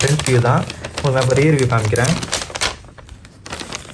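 A man talking while clear plastic banknote sleeves crackle and click sharply as they are handled and flipped, densest in the first two and a half seconds, with a few more clicks near the end.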